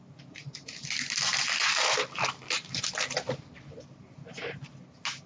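Trading-card pack wrapper crinkling as it is torn open and handled, a dense burst of crackly rustling about half a second in that lasts two to three seconds. It is followed by scattered light clicks and snaps of cards being handled.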